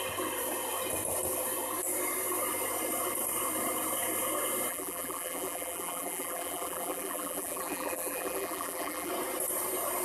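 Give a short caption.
Electric hand mixer running steadily, its twin beaters whipping eggs and sugar in a glass bowl, with occasional sharp clicks.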